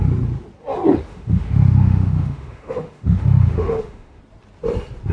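Lion growling over a zebra kill: a series of deep, low growls, three long ones about a second and a half apart and a shorter one near the end.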